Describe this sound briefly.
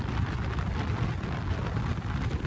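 Steady rush of wind over the microphone of a sport motorcycle cruising at highway speed, with the bike's engine running low underneath.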